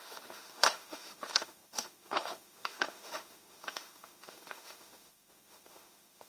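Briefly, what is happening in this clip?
A sheet of paper being folded and creased by hand: irregular rustling and crinkling, with short crisp strokes as the folds are pressed down.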